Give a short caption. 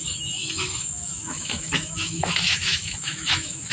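A steady high-pitched insect drone, crickets or cicadas.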